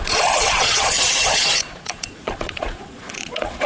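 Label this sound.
fishing reel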